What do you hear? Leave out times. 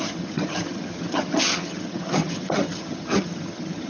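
Black oil pastel stick drawing on paper.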